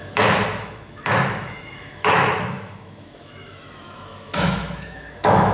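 Meat cleaver chopping boiled chicken feet on a round chopping board: five heavy chops, three about a second apart, a pause of about two seconds, then two more.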